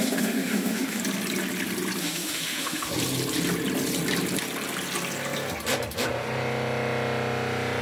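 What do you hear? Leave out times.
Tap water running with a boat's electric freshwater pump running under it in a steady hum.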